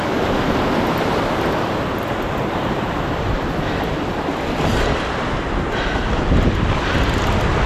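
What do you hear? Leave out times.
Ocean surf washing and draining over a rocky reef shelf, a steady churning wash, with wind buffeting the microphone.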